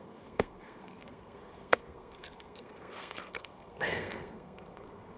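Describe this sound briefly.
Tip of a Schnitzel DU carving knife twisted and bored into hard wood: scattered sharp clicks and short scrapes as the point bites and wood fibres crack. The wood is hard enough that the tip will not go in deeper.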